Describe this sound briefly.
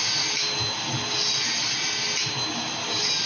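Uponor PEX expander tool running.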